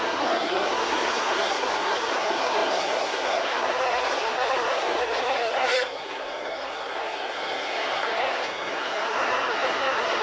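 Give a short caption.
Heavy diesel engine of a wheeled forestry machine running steadily under work.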